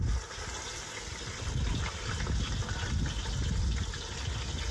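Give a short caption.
Fish deep-frying in hot oil in an outdoor propane fryer pot: a steady sizzle.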